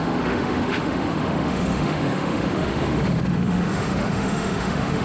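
City street traffic noise, with a vehicle engine running steadily underneath and a single click about half a second in.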